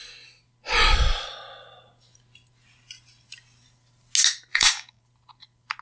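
A man breathes out in a loud sigh close to the microphone about a second in. Near the end comes the tab of a metal drink can: two sharp cracks a split second apart as it is pulled open, then a small click.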